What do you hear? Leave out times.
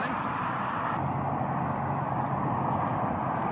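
Outdoor lakeside ambience.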